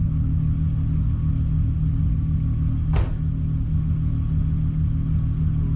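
Mk3 Volkswagen Golf engine idling steadily, with one brief click about two and a half seconds in.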